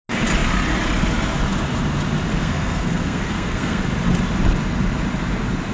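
Steady road and engine rumble heard from inside a moving car in slow city traffic, starting after a brief dropout at the very start.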